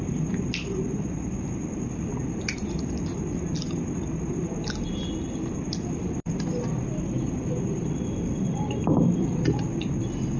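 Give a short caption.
Eating by hand: fingers squishing and mixing rice with chicken curry on a metal plate, with chewing and wet mouth sounds. Scattered small clicks run throughout.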